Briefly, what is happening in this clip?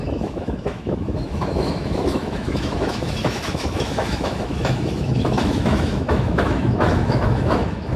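Passenger train coach running at speed, heard from an open window: a steady rumble of wheels on the rails with a rapid clatter of rail-joint clicks.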